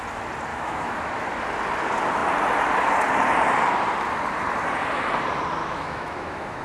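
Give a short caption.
City street traffic: a steady noise of passing vehicles.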